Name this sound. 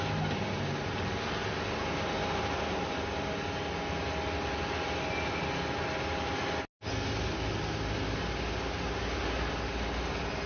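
machinery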